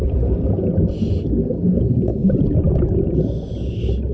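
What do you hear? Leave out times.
Underwater breathing through a scuba regulator: three short hisses of drawn-in air over a continuous low underwater rumble.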